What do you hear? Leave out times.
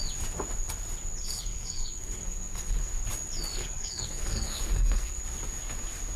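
Outdoor nature ambience: a steady high-pitched insect drone under runs of short, quick falling bird chirps that come in several bursts.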